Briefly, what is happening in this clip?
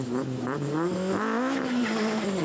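Rally cars launching from a start line, one after the other. A car idles.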